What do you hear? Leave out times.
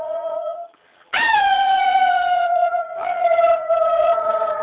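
A dog howling.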